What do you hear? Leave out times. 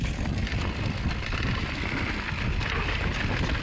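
Mountain bike rolling down a dirt singletrack: tyre and trail rumble with frequent knocks and rattles as the bike runs over bumps, and wind rushing on the microphone.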